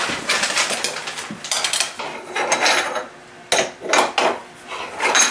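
A string of short scrapes and clinks from a bit change at a router table: the insert ring is lifted out and set down on the table top, and an open-end wrench is fitted onto the router's collet nut.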